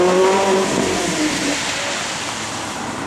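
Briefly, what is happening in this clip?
Supercar engines revving and accelerating across several clips, among them a Ferrari 458 Italia's V8. The engine note climbs and drops again and again.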